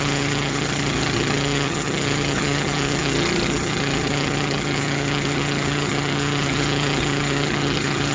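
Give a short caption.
Woodland Mills HM122 portable bandsaw mill running steadily as its band blade cuts through a cedar log.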